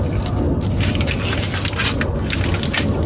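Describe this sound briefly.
A wiring harness being pulled by hand through a golf cart's front frame: irregular crackles and scrapes as the wires rub and catch, over a steady low rumble.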